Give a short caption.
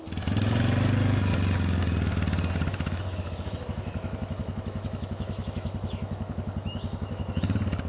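An engine running steadily, with a fast pulsing beat.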